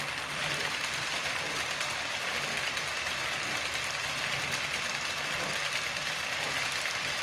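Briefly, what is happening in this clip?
H0-scale model train running along the layout track: a steady rolling rattle of small wheels on rail, with a thin constant whine.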